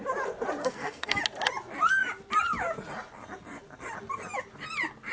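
Young puppies of a litter squealing and whining, a string of short, high cries that rise and fall in pitch, as they jostle for teats under their standing mother.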